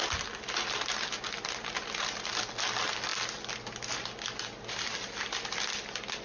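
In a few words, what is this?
plastic bag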